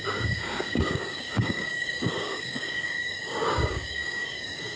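Steady high-pitched drone of night insects, with a few soft thumps of footsteps on a dirt path and some rustling.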